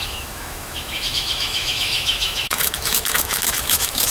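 Small scissors snipping through a thin copper shim sheet: a quick run of sharp snips and crackles starting about two and a half seconds in, after a faint high hiss.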